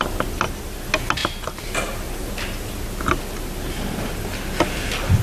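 Light clicks and taps, several in quick succession in the first second and a half, then a few scattered ones and a duller knock near the end, over the hush of a quiet room.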